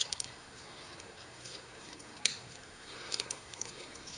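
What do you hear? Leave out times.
Plastic parts and joints of a Transformers Generations Deluxe Class Drift action figure clicking as it is handled and folded.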